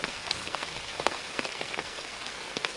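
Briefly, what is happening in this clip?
Steady rain pattering on a tarp awning overhead, with a few light knocks and clicks of cooking gear on a cutting board.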